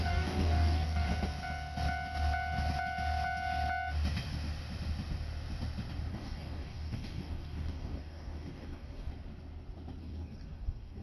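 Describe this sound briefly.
Level-crossing warning bell ringing in a rapid, even pulse while a diesel railcar passes.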